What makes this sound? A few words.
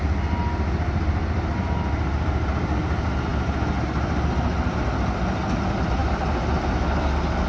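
diesel locomotive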